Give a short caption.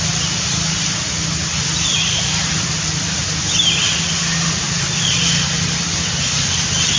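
Young long-tailed macaques calling.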